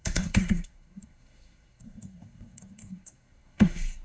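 Typing on a computer keyboard: a quick flurry of keystrokes shortly after the start, a few lighter key taps through the middle, and a sharp key strike near the end.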